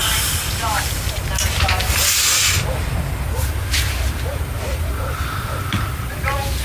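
A person's short, sharp breath, about two and a half seconds in, heard as a hissing sniff or exhale against a quiet room, with a small click just before it.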